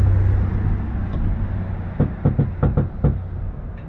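Knocking on a front door: a quick run of about six sharp knocks, about two seconds in. Before it, a low engine rumble from a vehicle fades away.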